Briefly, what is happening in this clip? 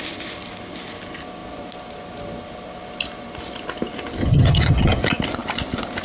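Soft wet clicks and squelches of sticky rice and sauced beef being moved about in a ceramic bowl.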